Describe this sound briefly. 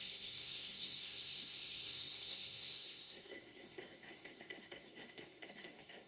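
Steam hissing steadily out of the open drain valve of a brass displacement lubricator on a live-steam model engine plant as it is emptied of condensate and oil.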